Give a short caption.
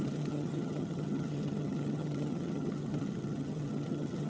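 Steady low drone of a propeller bomber's piston engines heard inside the aircraft in flight, an even rumble with no change in pitch or level.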